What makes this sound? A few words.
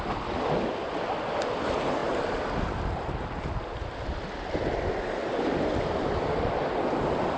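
ocean waves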